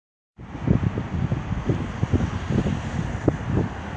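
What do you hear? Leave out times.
City street noise recorded on a phone: wind rumbling on the microphone over traffic.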